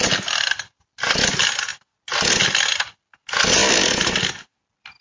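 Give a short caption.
DevonPro 22-inch 58cc two-stroke chainsaw being pull-started on choke for its first start.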